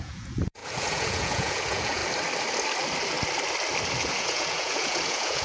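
Small mountain brook rushing steadily over rocks, starting abruptly about a second in.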